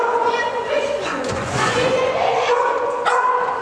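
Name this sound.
dog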